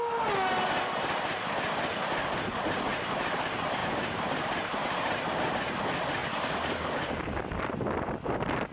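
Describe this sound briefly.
Express passenger train approaching at speed with its horn held in one long steady two-note blast.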